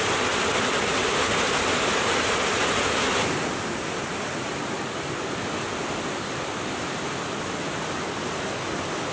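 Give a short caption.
River water pouring over the rocky salmon leap: a loud, steady rush.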